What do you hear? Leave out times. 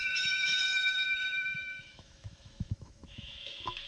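A high whistle.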